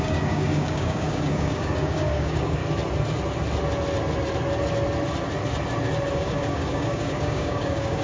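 A vehicle's motor running steadily: a low rumble with a steady whine that drops slightly in pitch about four seconds in.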